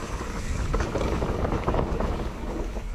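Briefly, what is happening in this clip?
Mountain bike riding fast down a dirt singletrack: wind rushing over the microphone, tyres running on the dirt and the bike rattling and knocking over roots and bumps.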